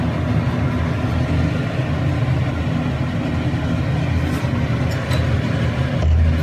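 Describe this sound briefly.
Imasu centrifugal bathroom exhaust fan running steadily: a low hum under an even rush of air.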